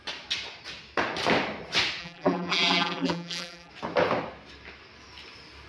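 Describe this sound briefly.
Wooden boards and a small wooden box being handled, knocked and set down on a concrete floor: a dozen or so irregular knocks and clatters, some with a brief ringing tail.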